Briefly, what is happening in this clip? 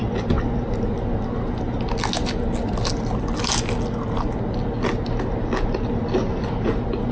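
Chewing and crunching of a crispy hard-shell ground-beef taco, with many small crunches.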